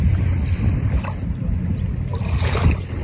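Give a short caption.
Wind rumbling on the microphone at the water's edge, with faint small ticks and splashes of gentle lapping water.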